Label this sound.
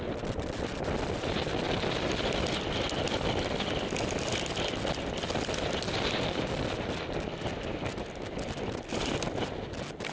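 skiing descent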